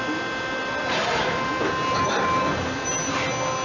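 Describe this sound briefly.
Fanuc Robodrill α-T14iA's automatic pallet changer cycling over the machine's steady hum.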